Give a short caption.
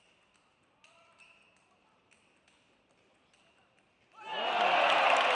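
Table tennis rally.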